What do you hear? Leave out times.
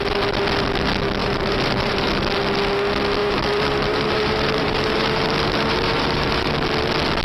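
A Yamaha FZR400 inline-four racing motorcycle engine held at steady high revs under load, heard from a camera mounted on the bike, with heavy wind rush over the microphone.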